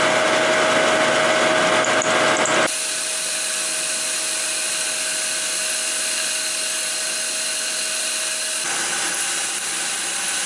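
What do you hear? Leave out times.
Milling machine spindle running with an end mill cutting into a 1911 pistol slide to lower and flare the ejection port: a steady machining whine over a hiss, with a compressed-air nozzle blowing the chips away.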